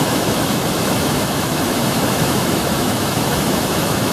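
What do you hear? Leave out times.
Iguazu Falls: the steady rush of huge volumes of water plunging over the cascades and churning through the whitewater below, a dense, unbroken noise with no let-up.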